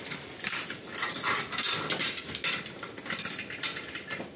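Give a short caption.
Irregular clicking and clinking of metal fittings and buckles as a rebreather harness and its metal travel frame are handled and fastened together, with some rustling of straps.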